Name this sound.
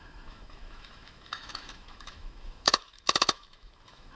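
paintball marker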